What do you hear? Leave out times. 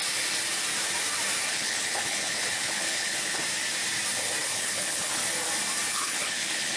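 Steady hiss of noise.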